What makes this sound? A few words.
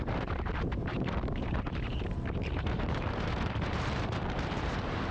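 wind noise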